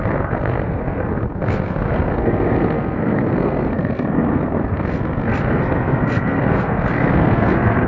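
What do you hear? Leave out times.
Wind rushing over the onboard camera of a Dynam Hawk Sky electric RC plane.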